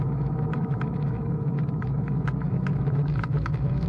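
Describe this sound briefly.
Xiaomi M365 Pro electric scooter.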